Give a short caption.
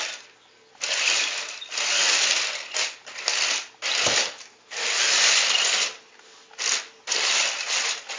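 Tyco Monster Traxx RC tank's electric motors and plastic gearboxes running on the high speed setting, first in many short on-off bursts.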